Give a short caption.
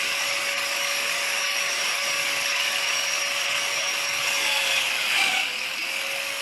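Plate joiner (biscuit joiner) motor running with a steady high whine while it cuts joint slots in pine.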